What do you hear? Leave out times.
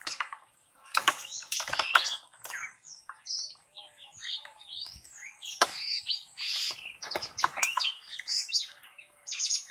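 Birds chirping with many short calls.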